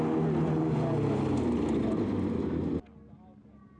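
Folk-race cars' engines running hard and revving as they slide through a gravel corner, loud and wavering in pitch. The sound cuts off abruptly about three seconds in, leaving only a faint background.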